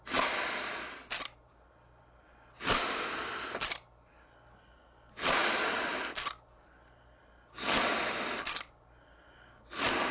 Sound effects > Objects / House appliances
FOLYProp-Blue Snowball Microphone, CU Party Blowout, No Horn Nicholas Judy TDC
A party blowout without horn.
Blue-Snowball, Blue-brand, party, blowout, foley